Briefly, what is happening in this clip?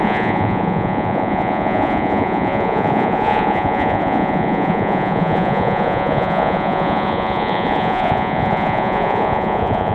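Several enduro race cars, stock street-car bodies, running at race speed past the viewer. Their engines overlap in a loud, steady drone that swells a little as cars go by.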